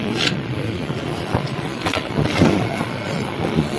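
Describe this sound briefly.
Hard plastic lid of a plastic storage drum knocking and scraping as a toddler handles it.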